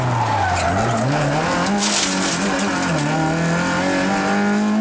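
Rally car engine heard from inside the cabin, its revs dropping, climbing and dropping again through braking and gear changes, then held high and steady near the end. A short hiss comes a little after one and a half seconds in.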